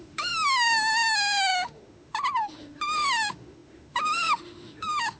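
Otter making high-pitched squeaking calls: one long call that falls in pitch, then four shorter squeaks.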